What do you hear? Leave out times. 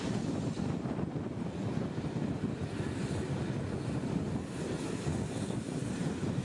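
Steam-hauled passenger train running on the rails: a steady rumble with wheel clatter.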